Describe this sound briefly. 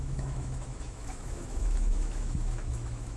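Light rain falling, with scattered drops ticking over a low steady hum and rumble.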